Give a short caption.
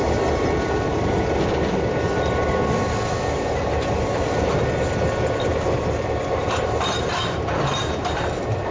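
EMD GP9 diesel-electric locomotive rolling slowly past at close range.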